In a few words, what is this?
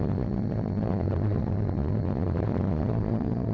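drone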